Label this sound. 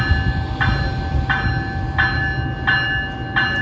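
train horn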